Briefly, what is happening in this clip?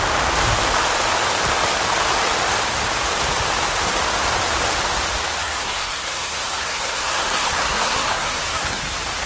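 Heavy rain falling steadily, a continuous hiss of drops.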